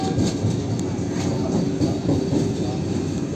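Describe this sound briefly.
Vande Bharat Express electric train running on the rails: a steady rumble.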